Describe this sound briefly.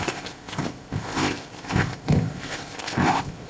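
Old slime being kneaded, stretched and mixed by hand, giving irregular sticky crackles and pops.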